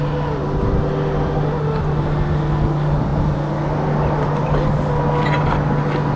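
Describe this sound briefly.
An engine droning steadily, its pitch shifting slightly now and then.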